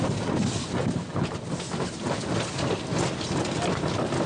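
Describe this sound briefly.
Strong wind rushing and buffeting the microphone on a sailing yacht in a force six to seven, with irregular short knocks and flaps through it as the boat turns through the wind to heave to.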